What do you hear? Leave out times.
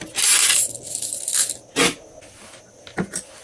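Glossy slime being stretched, pressed and folded by hand, giving off irregular clusters of sticky clicks, pops and crackles.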